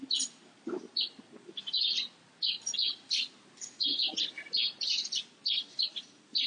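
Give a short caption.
Many small birds chirping.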